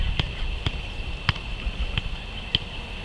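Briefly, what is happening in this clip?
A soccer ball kept up with the feet.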